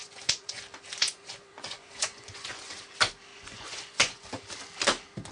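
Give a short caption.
Homemade foam-ball slime being squeezed and worked by hand.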